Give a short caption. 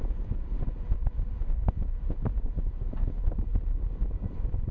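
Strong wind buffeting the microphone on the open deck of a fast ferry under way: a gusty low rumble that rises and falls, with a faint steady hum underneath.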